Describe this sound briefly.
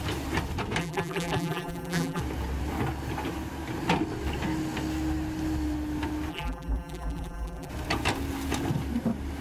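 Komatsu PC130F-7 swamp excavator's diesel engine running steadily under load as it digs in mud.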